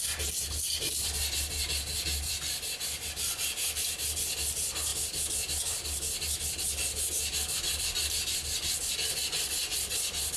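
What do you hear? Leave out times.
Steel knife blade being hand-sanded with abrasive paper on a block.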